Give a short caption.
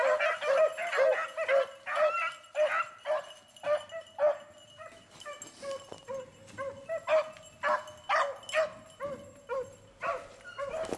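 A pack of beagles baying together in full cry as they run a rabbit's track, a dense chorus of overlapping cries.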